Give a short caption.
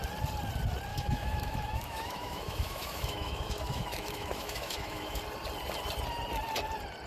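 Whine of a 1/24-scale RC crawler's small electric motor and gears as it drives, wavering slightly with the load.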